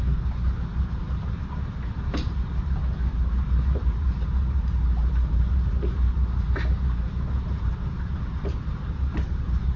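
Wind buffeting the camera microphone: a continuous, unsteady low rumble, with a few faint scattered clicks and taps over it.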